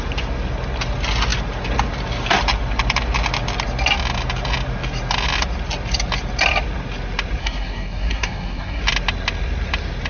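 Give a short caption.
Close-up eating sounds: chewing and mouth clicks, with short scrapes and taps as food is picked out of a styrofoam takeout container, over a steady low rumble.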